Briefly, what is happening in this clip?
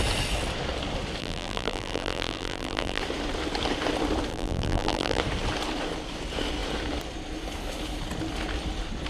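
Poseidon X Ambition gravel bike rolling fast over a sandy, gravelly dirt road: steady tyre crunch and rattle of the bike, with wind on the microphone.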